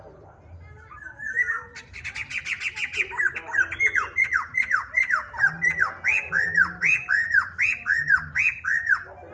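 Caged black-throated laughingthrush (poksai hitam) singing a loud series of repeated slurred whistled notes. The notes start about one and a half seconds in as a rapid run, then slow to about two arched notes a second, and stop just before the end.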